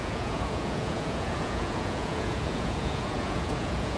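Steady rushing and splashing of water-park water, an even, unbroken wash of noise.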